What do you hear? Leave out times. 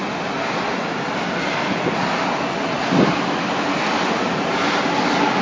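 São Paulo Metro Line 1 subway trains in an underground station.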